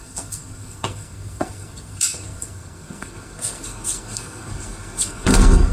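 Footsteps and handling noise of someone walking through doorways, with a sharp click about one and a half seconds in and a loud door bang about five seconds in.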